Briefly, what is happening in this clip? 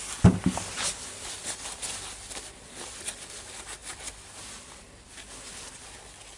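Small hand brush scrubbing a plastic power-tool part, an irregular scratchy brushing noise.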